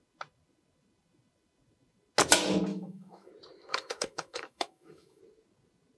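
Reximex Zone PCP air rifle, .22 calibre, fires a single shot about two seconds in: a sharp crack with a brief ring-out. About a second and a half later comes a quick run of about six mechanical clicks as the action is cycled to load the next pellet from the magazine.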